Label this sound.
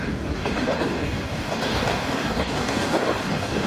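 freight train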